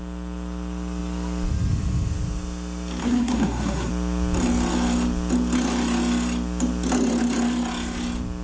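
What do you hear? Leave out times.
Wood lathe running with a steady electric hum, with two long stretches of rough, intermittent scraping and knocking noise over it.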